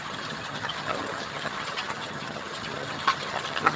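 A hand mixing wet batter in a steel bowl: soft, wet squelching under a steady hiss, with a few light clicks against the bowl.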